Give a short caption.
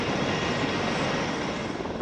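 Sikorsky CH-53K King Stallion heavy-lift helicopter running on the ground, its engines and turning rotors giving a steady rushing noise.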